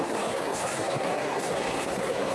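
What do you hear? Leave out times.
CSX freight train's boxcars and refrigerated cars rolling past close by: a loud, steady rumble and rattle of steel wheels, with clickety-clack over the rail joints.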